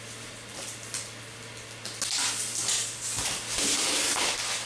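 Cardboard box being opened by hand: a few sharp clicks and short scrapes of the cardboard a little over two seconds in, then a louder rustling scrape around four seconds in as the lid comes off the foam insert.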